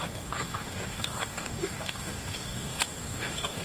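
Close-up wet chewing and lip smacking of a mouthful of spicy raw shrimp salad: irregular short smacking clicks, a few a second. Crickets trill steadily in the background.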